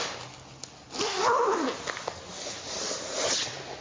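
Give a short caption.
Rustling and crinkling of packing material as a leather knee boot is handled and taken out of its box.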